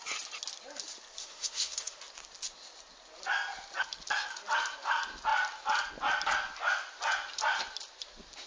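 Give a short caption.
Dogs barking during rough play.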